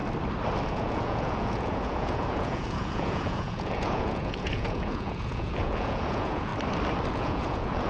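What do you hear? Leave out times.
Wind buffeting the microphone of a camera riding along on a bicycle descending at speed: a loud, steady rushing roar with no let-up.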